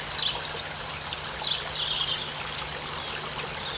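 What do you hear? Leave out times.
Water pouring from a pipe into a garden pond in a steady trickle, under a low steady hum, with many short high chirps scattered throughout.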